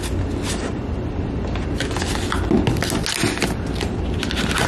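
Cardboard packaging of an Apple silicone phone case being pried open: scattered scrapes, clicks and paper rustling as the snug-fitting case is worked out of its box, busiest a little past halfway and again near the end.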